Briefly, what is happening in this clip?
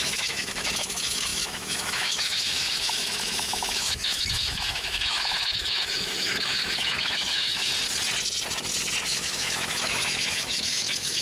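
Compressed-air blow gun hissing in a long, near-continuous blast with a few brief breaks, blowing dirt and debris off a lawn mower engine with its flywheel removed. It starts abruptly and cuts off abruptly.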